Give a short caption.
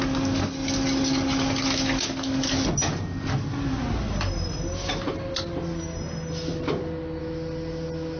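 Garbage truck's diesel engine idling.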